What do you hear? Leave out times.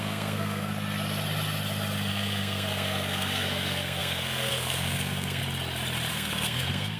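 John Deere tractor's diesel engine running hard as its cage wheels work through deep paddy-field mud. The engine note dips and rises in pitch several times as the throttle is eased off and opened up again.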